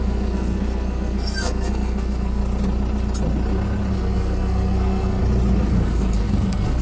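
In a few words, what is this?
diesel engine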